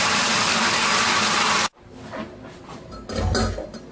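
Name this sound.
tap water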